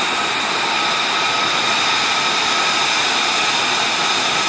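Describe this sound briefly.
F-35A Lightning II's Pratt & Whitney F135 turbofan running steadily at ground idle during hot pit refuelling: a constant rushing noise with several steady high whining tones on top.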